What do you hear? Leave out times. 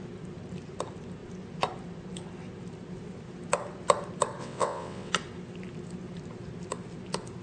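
Metal spoon clinking and scraping against a ceramic dish while stirring a raw egg, ground pork and salted fish mixture.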